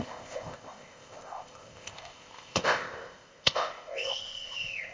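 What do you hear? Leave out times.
Shotgun reports from a line of guns shooting driven pheasants: about half a dozen sharp shots spread irregularly, one pair in quick succession, over steady wind noise and distant voices.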